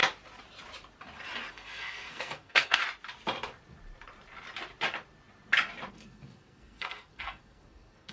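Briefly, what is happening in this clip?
Kitchen clatter: dishes, utensils and small items knocked and set down on a countertop in a string of sharp clicks.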